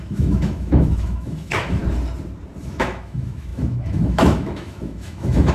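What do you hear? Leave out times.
Irregular sharp knocks and thumps, about seven over the span, from a stick being swung and struck about while people scramble on a hard floor.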